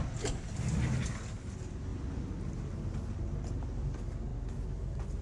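A steel door is unlatched and pushed open with a couple of clicks and a clunk. Then a steady low rumble, mostly wind on the microphone out on the ship's open deck, with scattered footsteps on the deck.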